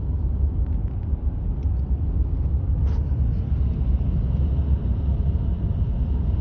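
Car driving on the road, a steady low rumble of engine and tyre noise.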